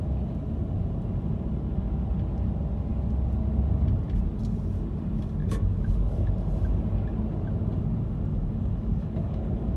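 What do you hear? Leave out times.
Car driving through city traffic: a steady low rumble of engine and road noise, with a few faint clicks.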